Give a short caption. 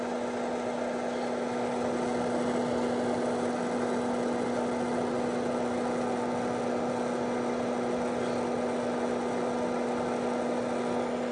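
Hot-air popcorn maker running: its fan motor hums steadily under a rush of blowing air as it heats the still-unpopped kernels.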